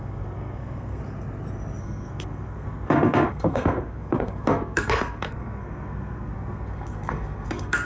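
Tableware clinking and knocking as dishes and utensils are handled, in a quick cluster about three seconds in and a few more knocks near the end, over a steady low hum.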